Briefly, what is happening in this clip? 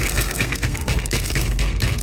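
Continuous fine clicking and rattling of small 3D-printed plastic parts being handled, as diamond-painting plates are fitted into their holder.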